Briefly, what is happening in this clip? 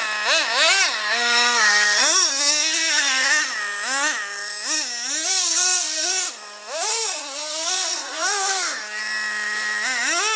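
Revo 2.5 RC monster truck's 2.5 cc two-stroke nitro engine buzzing as it is driven, its pitch rising and falling in quick repeated throttle blips.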